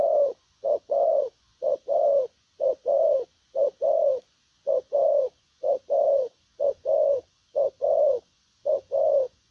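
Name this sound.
dove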